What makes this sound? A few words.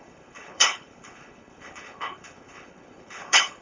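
barbell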